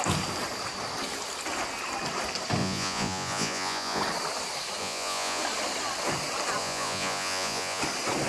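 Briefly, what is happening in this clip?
Water sloshing and splashing around a small wooden rowboat as it is rowed along a river, with an occasional knock of the oar.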